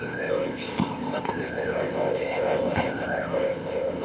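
Hand strikes on a shooting volleyball: two sharp smacks about two seconds apart.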